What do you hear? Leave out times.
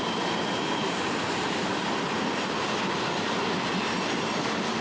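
Freight train of flatcars loaded with open-top trash containers rolling past close by: a steady, loud rolling noise of steel wheels on rail, with thin wheel squeals coming and going.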